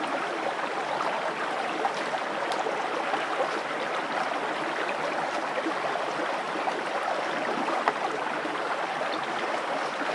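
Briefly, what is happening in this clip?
Shallow woodland stream running steadily over rocks.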